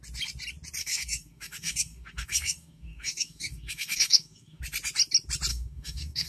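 Hand-reared songbird chicks, a young oriental magpie-robin and a young yellow-vented bulbul, begging to be fed with short, harsh chirps in quick clusters, about two clusters a second, with a brief pause near the middle.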